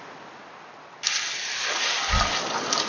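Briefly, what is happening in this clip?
Warm milk pouring into hot roux in a nonstick frying pan.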